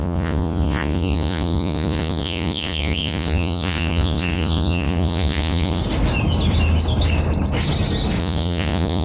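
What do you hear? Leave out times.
Birds chirping in repeated high calls, with coyotes faintly screaming in the distance.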